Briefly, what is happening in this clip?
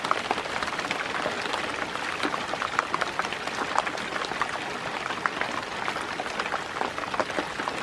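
Steady rain falling, a dense, even patter of many drops.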